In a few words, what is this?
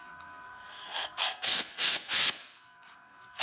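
air blow gun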